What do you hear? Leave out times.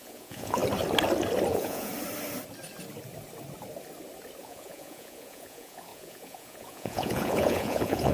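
Scuba regulator exhaust bubbles heard underwater as a diver breathes out.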